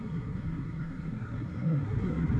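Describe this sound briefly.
Vehicle engine running, heard through the hood.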